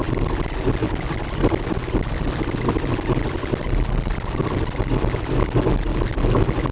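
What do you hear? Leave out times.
Wind rushing over the microphone of a moving bicycle, with tyre noise from the asphalt road: a steady, dense rush with a low rumble underneath.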